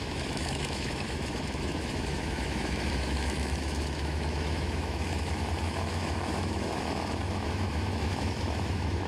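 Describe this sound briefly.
1929 Ford Tri-Motor's three radial piston engines running with propellers turning.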